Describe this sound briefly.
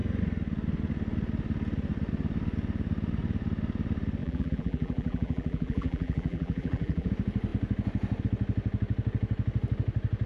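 Honda CRF 300 Rally's single-cylinder four-stroke engine running as the bike is ridden off-road.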